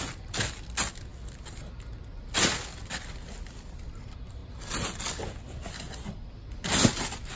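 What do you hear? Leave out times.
Clothes, tissue paper and a cardboard box being handled: irregular rustling and crinkling.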